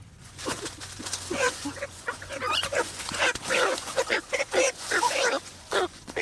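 Poultry squawking and calling in a rapid, uneven string of short, loud calls, starting about half a second in.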